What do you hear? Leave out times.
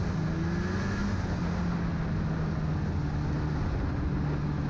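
Snowmobile engine running at trail speed, heard from on board, its pitch rising sharply several times as the throttle is opened and holding steady in between, over a steady rushing noise.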